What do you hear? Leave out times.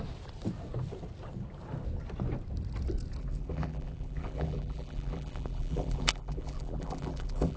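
Water lapping and slapping irregularly against the hull of a small boat, over a steady low rumble of wind on the microphone.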